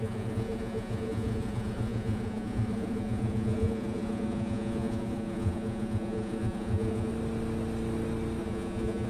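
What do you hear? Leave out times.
An engine or motor running steadily at one constant pitch: a low hum with a higher tone above it, and no revving.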